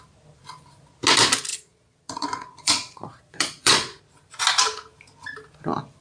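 Handling noise from fingers working a small lace rosette and its thread at a portable fuxico maker: a series of sharp clicks and crinkles, loudest about one and a half seconds in and again around three and a half to four and a half seconds in.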